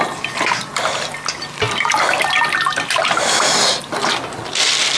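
Wet squelching clicks and drips as a geoduck clam is pried out of its shell by hand and lifted, liquid dripping off its body.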